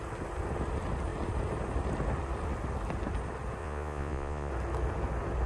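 Wind buffeting the microphone over a steady rolling rumble of wheels on asphalt, as from riding along a paved path.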